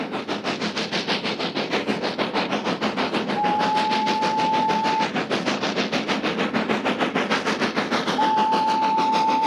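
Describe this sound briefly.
Steam locomotive running with a passenger train, its exhaust chuffing in a rapid steady beat that grows louder as it approaches.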